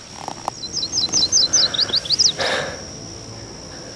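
A small songbird singing a quick run of about eight high chirps over about a second and a half, above a steady high-pitched insect-like whine.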